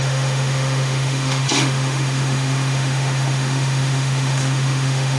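A steady low mechanical hum, as from a fan or kitchen appliance, with one short sharp click about one and a half seconds in.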